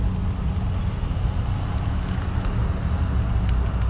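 Steady low rumble of wind buffeting an action camera's microphone, with a few faint clicks near the end.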